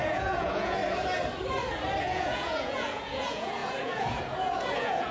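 Crowd of boxing spectators talking and shouting over one another, many voices at once, in a large echoing hall.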